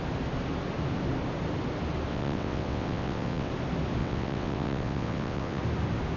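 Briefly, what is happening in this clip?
Waterfall pouring into a pool inside a cave, a loud, steady rush of falling water.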